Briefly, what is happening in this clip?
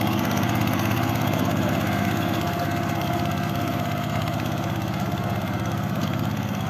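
Quick G1000 two-wheel hand tractor's single-cylinder diesel engine running steadily under load while ploughing a flooded rice paddy.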